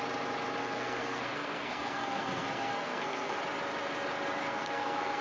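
Lorry-mounted hydraulic crane lifting a heavy load, the truck's engine running steadily, with a steady whine over it.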